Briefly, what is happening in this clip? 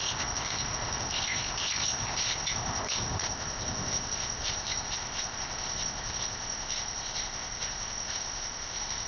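An insect's steady, high, evenly pulsing trill.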